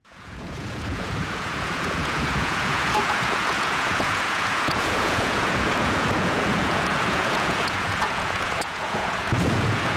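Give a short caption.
Hailstorm.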